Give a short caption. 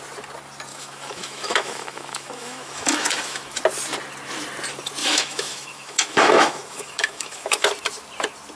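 Hands working around the pulleys of a VW 1.8T engine bay, feeding the accessory belt back on. Irregular light clicks and knocks, with a couple of brief rubbing sounds.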